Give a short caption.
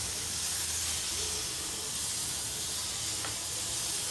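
Thin streams of rice-flour batter sizzling steadily as they are squeezed onto a hot oiled tawa, with a couple of light clicks.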